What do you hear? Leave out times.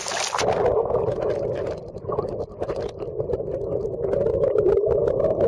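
Boat engine droning, heard underwater along with water rushing.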